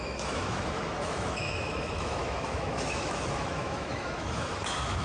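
Badminton hall ambience: sharp racket-on-shuttlecock hits from several courts, with short squeaks of court shoes on the mats. The loudest hit comes near the end.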